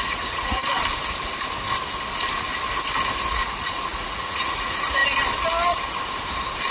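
Oars of a rowing eight clicking and knocking in their oarlocks, a few faint irregular clicks over a steady hiss.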